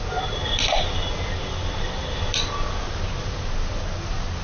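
Four sharp computer mouse clicks against quiet room tone: one at the start, a quick pair just under a second in, and one about two and a half seconds in.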